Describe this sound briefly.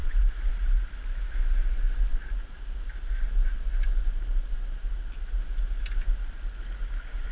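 Sea washing and swirling against rocks, with wind rumbling on the microphone.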